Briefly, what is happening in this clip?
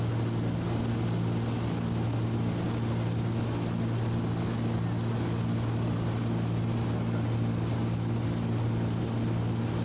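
Cessna T303 Crusader's twin turbocharged six-cylinder piston engines and propellers running steadily, heard inside the cockpit as a loud, even drone. A regular throb pulses through the hum.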